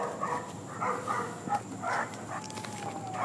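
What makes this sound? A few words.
dog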